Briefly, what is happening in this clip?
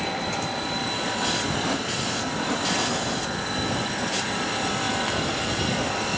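Edinburgh tram (CAF Urbos 3 light rail vehicle) running past at close range on street track.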